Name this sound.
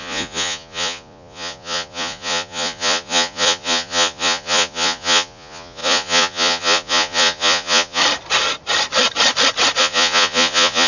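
bow saw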